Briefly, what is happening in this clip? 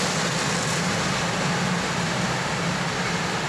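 Loaded open coal wagons of a long freight train rolling past and away, wheels clicking over the rail joints. The rumble fades steadily as the last wagons recede.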